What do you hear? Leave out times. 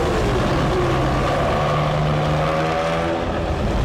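Heavy diesel engines of wooden fishing boats running hard under way, a loud deep drone with the pitch dipping and rising in places as the boats manoeuvre out, their stacks pouring black smoke under load.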